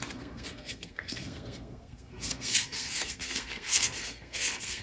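Magic: The Gathering cards sliding against each other in the hands as they are moved one by one through a freshly opened pack. The result is soft papery swishes, with only a few faint ticks at first and then a run of them about every half second from halfway through.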